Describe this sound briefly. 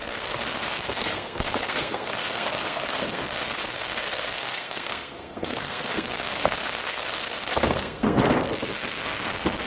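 Comet 'Breakdown' ground firework going off.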